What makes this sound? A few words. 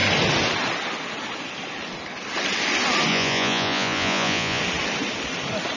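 waves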